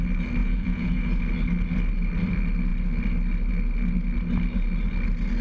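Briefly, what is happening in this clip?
Recumbent trike rolling along a concrete trail: steady tyre and drivetrain rumble with a constant hum and wind on the microphone.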